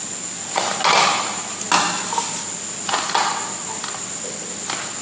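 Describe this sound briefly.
Handling noise: a few soft knocks and rustles as the cable modem and the handheld dosimeter on the cloth are moved.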